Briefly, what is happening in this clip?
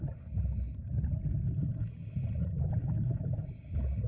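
A diver's breathing heard underwater: exhaled air bubbling out in regular bursts.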